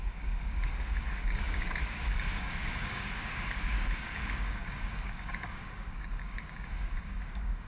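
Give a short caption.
Wind buffeting the microphone in a low, steady rumble as a snowboard slides downhill, with the hiss of the board's edge scraping over packed snow.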